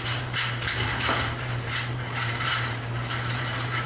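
Electrical wires and a wire-nut connection handled and pushed into a sheet-metal fluorescent fixture channel beside the ballast: a run of irregular scraping and rustling noises, several a second. A steady low hum lies underneath.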